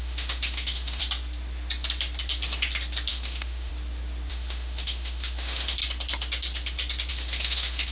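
Typing on a computer keyboard: a run of quick, irregular key clicks that slacken briefly about halfway through, over a low steady hum.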